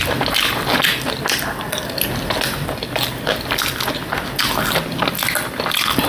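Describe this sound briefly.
Close-miked crunchy chewing of bhel puri, a dry mix of puffed rice and crisp sev: many quick crackling crunches packed close together throughout.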